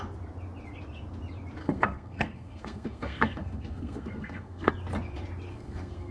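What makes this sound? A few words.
compressed air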